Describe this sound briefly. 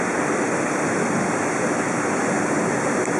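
Steady outdoor rushing background noise, even and unbroken, with no distinct event standing out.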